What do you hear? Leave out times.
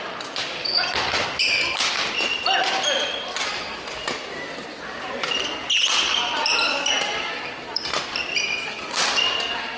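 Badminton rallies in a large gymnasium: many sharp racket hits on the shuttlecock and footfalls on the wooden court floor, over steady background chatter and calls from players and spectators.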